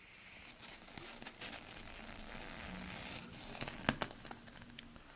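A click, then a faint steady hiss as a lighter flame is held to a small methylated-spirit burner to light it, with a couple of light clicks about three and a half seconds in.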